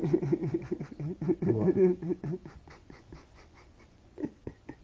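A man laughing: a quick run of short, breathy ha's that fades out about two and a half seconds in. Faint ticks follow, and a single sharp click comes near the end.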